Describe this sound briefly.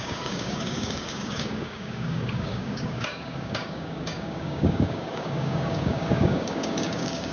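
Stick (arc) welding on a steel truck rear axle housing.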